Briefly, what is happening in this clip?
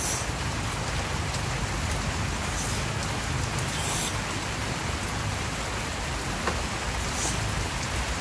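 A steady hiss with a few brief, soft rustles now and then.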